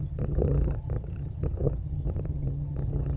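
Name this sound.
cat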